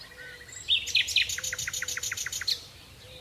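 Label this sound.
nightingale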